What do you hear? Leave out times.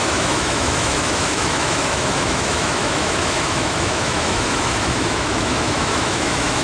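Ocean surf breaking and churning over a rocky shore: a continuous, dense wash of white water at a steady level.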